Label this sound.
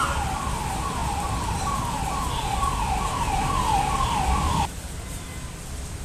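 siren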